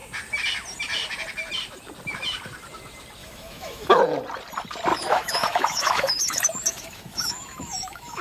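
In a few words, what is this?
wild dog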